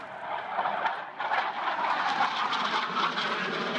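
Military jet aircraft flying low and slow overhead, with gear down and flaps extended. Its engine noise swells over the first second or so, then holds loud and steady.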